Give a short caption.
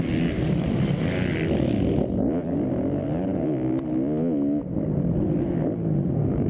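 On-board sound of a motocross bike's engine at race pace, revving up and dropping back over and over as the rider shifts and goes on and off the throttle through the track. Wind rushes over the microphone.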